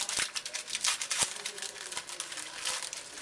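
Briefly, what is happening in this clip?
Trading cards and their pack wrapper being handled.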